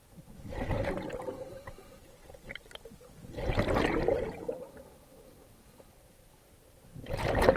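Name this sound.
scuba bubbles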